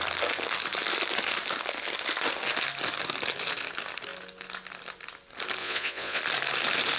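Clear plastic bag crinkling and rustling in the hands as the packed strips of diamond-painting drills are pulled out of it, easing off briefly about five and a half seconds in.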